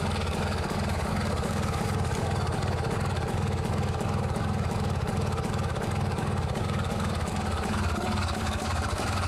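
IZh Planeta motorcycle's single-cylinder two-stroke engine idling steadily after a cold start in hard frost, with an even, rapid exhaust beat. The owner says it is running as an ordinary Planeta should.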